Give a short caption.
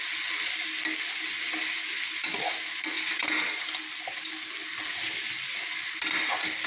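Mixed vegetables and spice powder sizzling in hot oil in a pressure cooker while a perforated metal ladle stirs them, with scattered scrapes and light knocks of the ladle against the pot.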